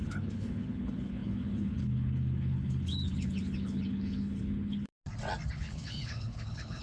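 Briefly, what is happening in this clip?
Ducks and geese calling now and then.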